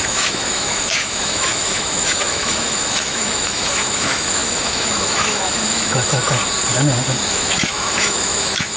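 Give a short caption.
Steady high-pitched chorus of insects droning on without a break.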